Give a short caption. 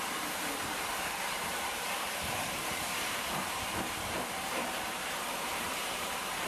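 Rebuilt Bulleid Light Pacific steam locomotive No. 34052 pulling away with its train: steady steam hiss with a pulsing exhaust beat.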